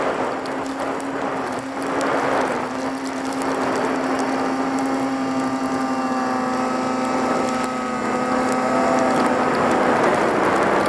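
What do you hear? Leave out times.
Arctic Cat mountain snowmobile's two-stroke engine running at a steady pitch while the sled rides through deep powder.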